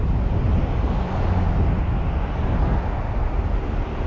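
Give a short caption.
A car driving along a city street.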